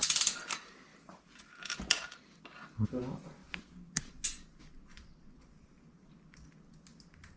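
Bicycle chain clinking and rattling as it is handled and fitted through the rear derailleur and its ends are joined, with a few short rattles and scattered small metallic clicks.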